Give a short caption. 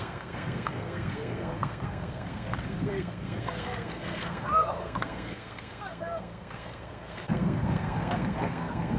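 Wind buffeting the camera's microphone in gusts, with faint, indistinct voices of people in the background.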